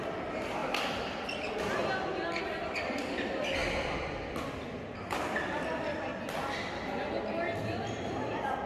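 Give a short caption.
Badminton rackets striking a shuttlecock in a doubles rally.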